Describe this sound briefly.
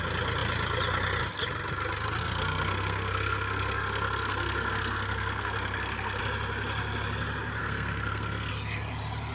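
Powertrac tractor's diesel engine running steadily under load while it drives a rear-mounted rotavator through the soil.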